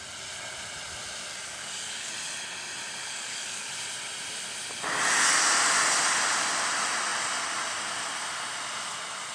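Steam hissing from the James Spooner, a Double Fairlie narrow-gauge steam locomotive, standing in the platform. About four and a half seconds in, a sudden louder rush of steam starts and slowly eases off.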